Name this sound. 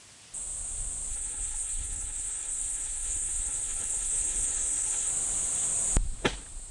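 insects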